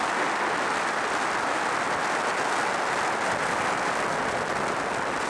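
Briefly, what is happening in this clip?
Steady rush of wind and road noise from a motorcycle ridden at speed, picked up by a helmet-mounted camera, with the bike's engine blended in and no distinct engine note standing out.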